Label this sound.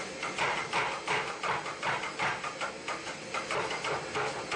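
power hammer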